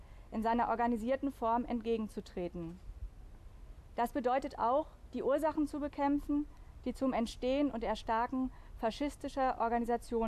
Altonaer Blutsonntag - Gedenktag Justizopfer Altonaer Blutsonntag, 01.08.2009. Teil 2
Rede von Nicole Drücker, Mitglied der VVN-BdA
Hamburg, 1 August 2009